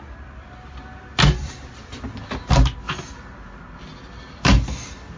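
Caravan storage cupboard doors on piano hinges being handled: three sharp knocks with a few lighter clicks between the first two.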